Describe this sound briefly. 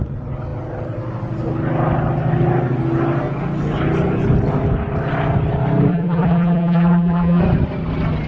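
Small single-engine propeller plane flying low overhead, its engine and propeller giving a steady drone.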